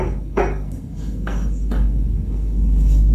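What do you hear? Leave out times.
Four light clinks and knocks of kitchen utensils and dishes, the first two the loudest, over a steady low hum.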